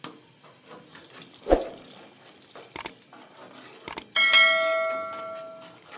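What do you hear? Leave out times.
Metal spoon stirring custard into hot milk in a metal pot, with faint scraping and a few sharp knocks of spoon on pot.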